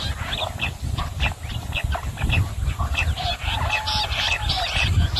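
Jungle bush quail calls: a fast, continuous run of short, high chirps, thickening toward the end, used as the lure to draw quail into cage traps.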